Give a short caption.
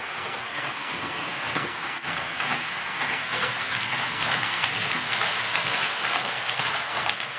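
OO gauge model trains running on the track: a steady rattle of small wheels over the rails.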